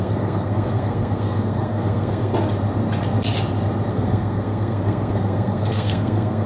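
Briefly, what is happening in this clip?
Steady low mechanical hum of running kitchen machinery.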